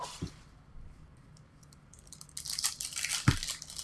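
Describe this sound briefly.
Wrapping being torn and crinkled as a box of sports cards and its foil packs are opened, with light handling noises.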